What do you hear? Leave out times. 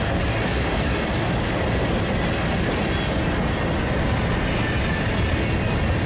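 Freight cars rolling steadily past at close range: a loud, constant rumble of steel wheels on rail, with a faint high-pitched wheel squeal riding over it.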